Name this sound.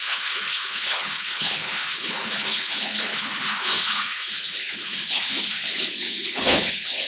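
tap water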